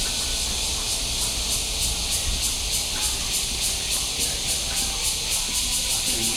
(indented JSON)
{
  "title": "Fuyang Eco Park, Da'an District, Taipei City - Morning in the park",
  "date": "2015-07-17 07:17:00",
  "description": "Morning in the park, Many older people in the park, Bird calls, Cicadas cry Frogs chirping",
  "latitude": "25.02",
  "longitude": "121.56",
  "altitude": "35",
  "timezone": "Asia/Taipei"
}